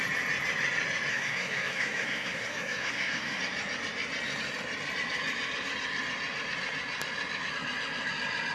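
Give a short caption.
G-scale garden model train running on outdoor track, an Aristo-Craft Dash-9 hauling a string of grain hopper cars.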